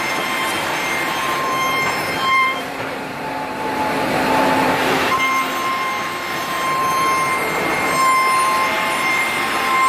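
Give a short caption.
CNC router with a 12 kW spindle cutting solid wood: a steady high whine over a rasping cutting noise.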